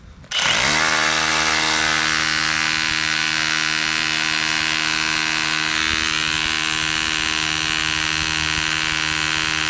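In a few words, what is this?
motor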